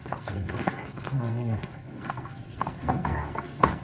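Dogs play-fighting, with a low wavering growl about one and a half seconds in, amid scuffling and claws clicking on the hard floor.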